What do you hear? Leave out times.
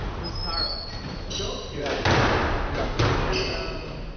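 A squash rally: the ball struck by rackets and hitting the court walls, about five loud cracks that echo in the enclosed court, with short high squeaks of shoes on the wooden floor between shots.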